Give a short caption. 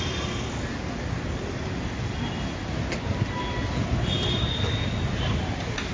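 Steady low rumble of background noise with indistinct voices.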